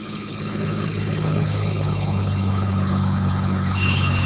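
A motor vehicle's engine running steadily: an even low hum over a haze of road noise.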